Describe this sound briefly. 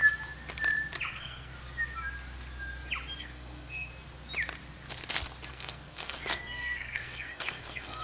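Mixed birdsong of New Zealand forest birds: many short chirps and whistles from several birds.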